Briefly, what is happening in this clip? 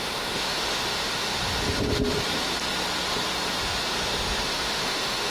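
Steady low hiss with a faint constant hum underneath, the background noise of the control-room audio feed.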